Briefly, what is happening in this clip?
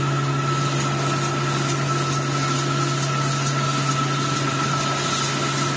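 Facial tissue single-pack wrapping machine running: a steady low mechanical hum with a constant high whine over it, unchanging throughout.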